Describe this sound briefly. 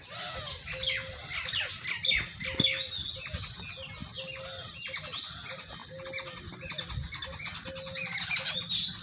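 Many small birds chirping and calling continuously, over a steady high-pitched hiss.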